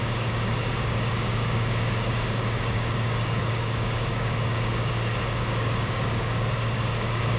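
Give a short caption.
Single-engine light aircraft's piston engine and propeller running steadily in flight, heard inside the cabin as an unchanging drone with a strong low hum.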